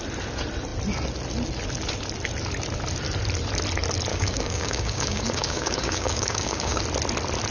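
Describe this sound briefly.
Pork liver stewing in a cast-iron kazan over a campfire.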